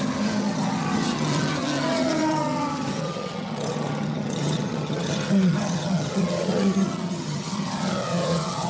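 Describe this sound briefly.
Several giant-scale RC warbirds with Moki radial engines flying passes. The engine drone rises and falls in pitch as the aircraft come and go.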